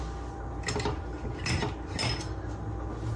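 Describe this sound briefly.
Kitchenware clinking.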